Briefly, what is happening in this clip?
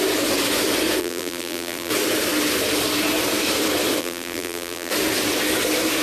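Aquarium filter running: a steady low hum with a constant trickle and bubbling of water.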